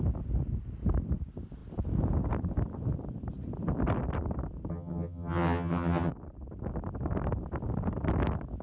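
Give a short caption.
Strong, gusty wind buffeting the microphone, rising and falling in loud gusts. A 20–25 mph crosswind is blowing.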